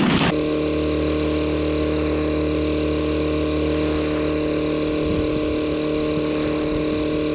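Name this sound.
electrical hum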